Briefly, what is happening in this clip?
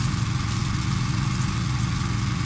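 Engine on a Yanmar C30R firefighting crawler running steadily at one fixed speed while the pump drains its water tank through a fire hose.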